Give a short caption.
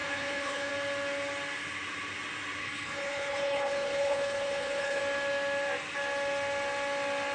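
CNC wood shaping machine's spindle and cutter running and machining a wooden knife-handle blank.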